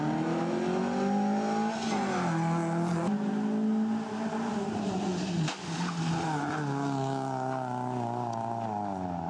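Small under-1400 cc rally hatchback's engine revving hard under full throttle, its pitch climbing and then dropping sharply at each gear change several times over.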